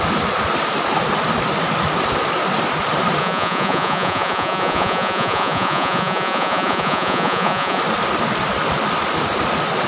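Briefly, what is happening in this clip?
Shallow river water rushing over rocks: a steady hiss of flowing water.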